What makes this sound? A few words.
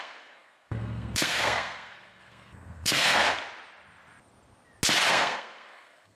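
rifle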